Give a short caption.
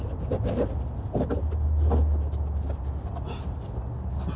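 A cordless power tool run on bolts under a vehicle while a transmission is taken out.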